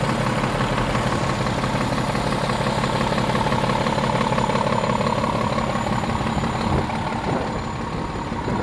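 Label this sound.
truck engine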